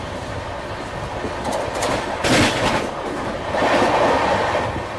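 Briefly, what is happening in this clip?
Double-decker express train running at speed, heard at its open door: a steady rush of wind and wheel rumble, broken by sharp clatters of wheels over rail joints and points.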